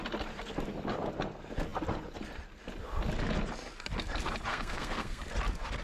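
Scott Ransom full-suspension mountain bike descending a rough dirt and rock trail: tyres crunching over loose dirt and stones, and the bike rattling and knocking over the bumps, with a low wind rumble on the camera's microphone.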